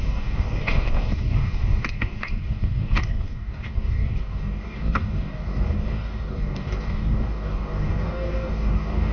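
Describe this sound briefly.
Low rumble of wind and riding noise.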